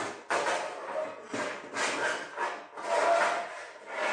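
Sheet-steel windmill sails scraping and rattling against a steel wheel band as they are slid onto it, in a series of rasping strokes.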